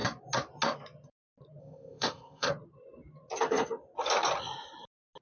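Pliers tapping the metal-capped end of a screwdriver held on a motorcycle cylinder head's valve spring retainer: a series of sharp metallic taps knocking the valve cotters down into their seat. In the middle, about a second of clinking and rattling as tools are moved in a metal tool tray.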